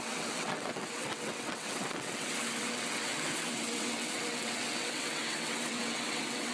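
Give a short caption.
Farm machinery at a corn silage harvest, its engine running steadily and loud. A constant hum of several tones sits over a dense hiss.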